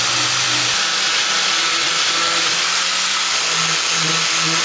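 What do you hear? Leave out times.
Angle grinder with a #180 non-woven blend disc running against a rusty steel sickle blade, scouring off the rust.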